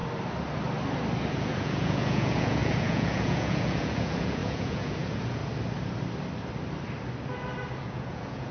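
A road vehicle passing: a steady rumble that swells to a peak about three or three and a half seconds in and then fades. A brief faint tone sounds near the end.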